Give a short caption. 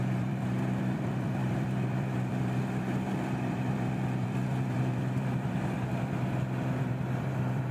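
New Holland crawler combine harvester cutting rice: its engine and threshing machinery run at a steady, constant pitch.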